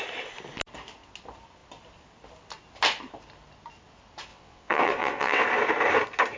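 Intake manifold with its wiring loom being set down and shifted on a sheet-metal bench. Scattered knocks and rustles lead into a loud burst of clattering and scraping from about four and a half seconds in until nearly eight.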